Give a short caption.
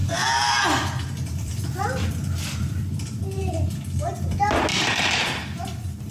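Toddlers babbling and squealing in short bursts.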